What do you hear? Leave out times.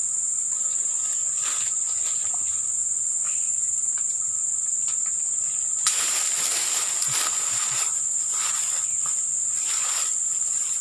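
Steady high-pitched drone of insects in riverside forest, unbroken throughout.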